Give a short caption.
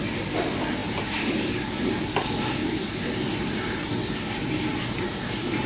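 Aloo paratha frying in oil on a pan, a steady sizzle, with a few sharp clicks of a metal spatula against the pan.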